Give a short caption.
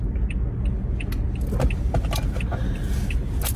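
Car interior: steady low road and engine rumble.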